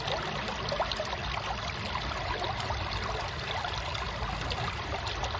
Sound effects > Natural elements and explosions
iPhone 16 stereo recording of creek